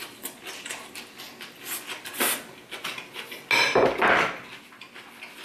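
A metal fork clicking and scraping against a small ceramic bowl of salad. About four seconds in, the bowl is set down with a louder ringing clatter.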